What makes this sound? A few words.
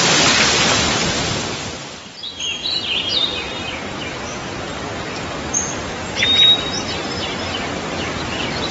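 rain, birds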